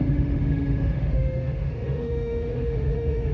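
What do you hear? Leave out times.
Car driving along a city street: a steady low rumble of engine and road noise, with the engine's pitch rising and falling as the car speeds up and slows.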